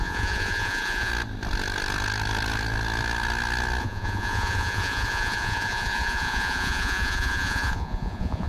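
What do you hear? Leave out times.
Supermoto motorcycle engine heard onboard while being ridden hard around a track, its revs climbing and falling over and over as it shifts through the gears and slows for corners, with rushing wind.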